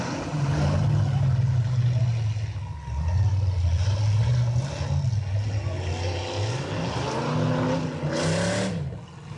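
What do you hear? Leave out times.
Demolition derby cars' V8 engines revving hard, rising and falling over and over, with the bangs of metal-on-metal collisions between them.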